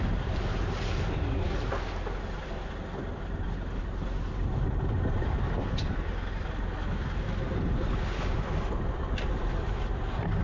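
Steady low rumble of a fishing trawler's engine mixed with wind and sea noise while the net rope is hauled in, with a few sharp knocks in the second half.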